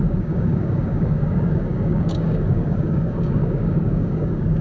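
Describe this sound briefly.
Steady cabin drone of an airliner at cruise altitude: engine and airflow noise heard from inside the cabin.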